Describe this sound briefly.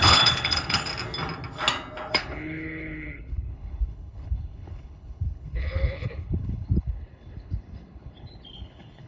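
Zwartbles sheep and lambs bleating now and then.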